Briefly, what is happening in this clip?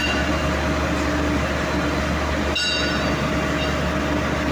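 Metal-cutting machine tool running in a machine shop with a steady hum.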